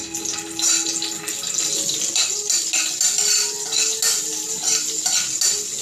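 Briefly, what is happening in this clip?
Spoon stirring melting butter in a nonstick pan.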